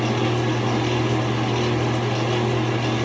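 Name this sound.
hum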